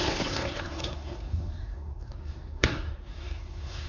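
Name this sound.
mop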